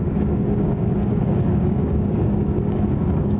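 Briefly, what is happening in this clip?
Airbus A340-600's Rolls-Royce Trent 500 engines at takeoff power, heard inside the cabin as a loud, steady drone with a low hum and a rush of air as the jet takes off and climbs.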